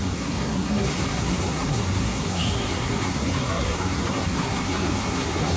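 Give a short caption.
Heavy diesel excavator engines running steadily, a low drone.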